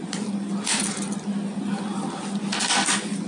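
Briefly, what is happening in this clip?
Sharp plastic-and-metal clicks and snaps as the red plastic scale of a Victorinox Picknicker pocket knife is pried off its frame.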